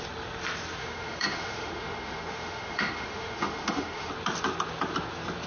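Scattered light metallic clicks and clinks, the sharpest about halfway through and several close together soon after, as the square end of a steel T-handle bar is worked into a freshly broached square hole in the end of a square-threaded lathe screw. A faint steady hum runs underneath.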